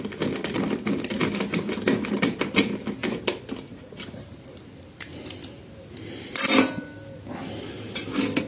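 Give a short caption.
Small metal clicks and rattles of a hand screwdriver driving in the mounting screws of a new Briggs & Stratton InStart electric starter motor.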